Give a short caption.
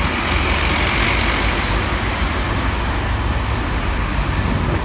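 Garbage truck engine running steadily, with a few sharp knocks and clanks.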